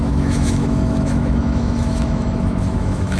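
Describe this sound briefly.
Outdoor ambience recorded on a handheld phone while walking: a steady low hum with a few faint steady tones, and scattered sharp clicks and taps through it.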